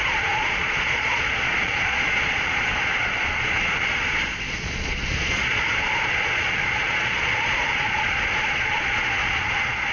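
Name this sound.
wind noise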